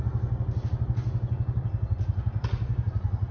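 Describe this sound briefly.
ATV engine idling steadily.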